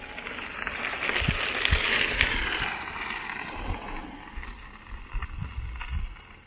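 Footsteps of a hiker walking on a dirt trail, dull thuds at an uneven pace, with a hiss that swells about half a second in and fades again by the middle.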